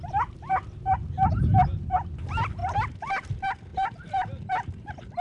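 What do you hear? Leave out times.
Podenco Canario hunting dog yelping on the chase.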